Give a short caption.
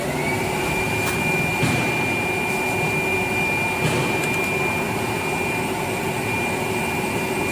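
Air bubble film coreless rewinder machine running with a steady hum.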